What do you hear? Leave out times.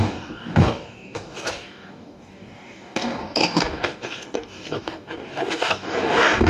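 Scattered knocks, clicks and clatter of household handling, like drawers, doors or dishes being moved.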